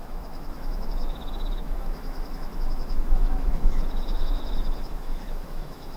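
Insects calling in short, evenly pulsed trills of about a second each, repeating every second or two, some at a slightly lower pitch than others, over a steady low background noise.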